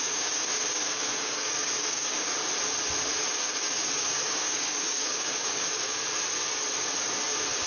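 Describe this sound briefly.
Taiff Tourmaline Íon Cerâmica 2000-watt hair dryer blowing steadily while drying hair over a round brush.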